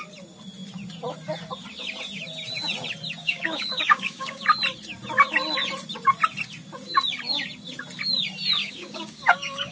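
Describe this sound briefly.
Young kampung chickens peeping continuously: many short, high calls that fall in pitch, overlapping from several birds.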